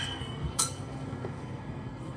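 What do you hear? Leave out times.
Metal knife clinking and tapping against a glass baking dish while cutting a baked quiche: about five sharp clinks.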